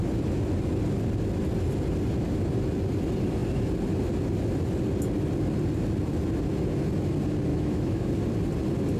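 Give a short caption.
Jet airliner cabin noise heard inside the cabin beside the wing engine during the approach: a steady low rush of turbofan engine and airflow, with a steady hum.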